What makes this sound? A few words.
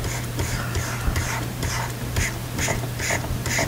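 stylus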